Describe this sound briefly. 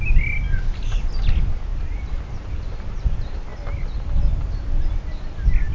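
Small songbirds chirping in short scattered calls, over a low rumble of background noise.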